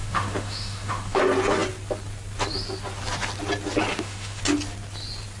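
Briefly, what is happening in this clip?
Small birds chirping over and over in short rising calls, over bursts of clattering and rustling as cartridges and rifle parts are packed into metal drums. A low steady hum runs underneath.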